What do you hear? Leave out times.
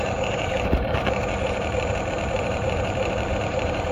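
Huina remote-control excavator's electric motors whining as its boom, arm and bucket move, the tone changing a few times as different motors start and stop.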